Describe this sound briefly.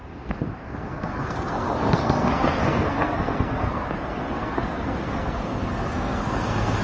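Diesel engine of a Hyundai tracked excavator running under load as it works its hydraulic demolition arm, with a steady engine hum. Over it come surges of crunching and crashing as concrete walls are broken and fall.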